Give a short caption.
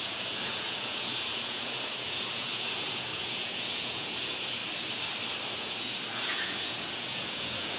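Steady outdoor background hiss, strongest in the high range.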